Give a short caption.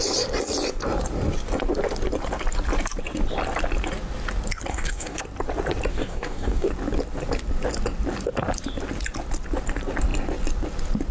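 Close-miked eating: wet chewing, sucking and slurping of soft, chewy pieces of offal from a spicy broth, with many small mouth clicks and smacks.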